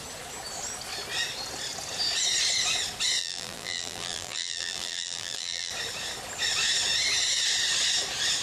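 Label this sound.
birds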